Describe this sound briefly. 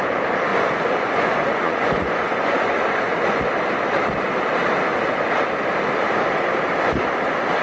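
Kovea Booster+1 dual-fuel stove burning pressurised liquid fuel (white gas), its preheated burner giving a loud, steady rushing sound.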